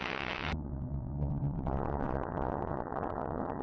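A loud, steady, rushing rumble of noise with no voices in it. It sounds muffled, and its top end cuts away abruptly about three-quarters of a second in.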